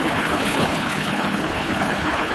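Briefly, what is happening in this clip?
Class 66 diesel locomotive's two-stroke V12 engine running as it passes and draws away, with wheel and rail noise.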